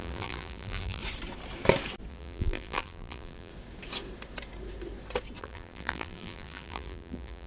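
Hard plastic toy house being handled: scattered light clicks and taps as its small plastic doors are opened and pushed, the sharpest a little over one and a half seconds in.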